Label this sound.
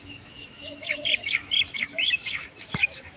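bird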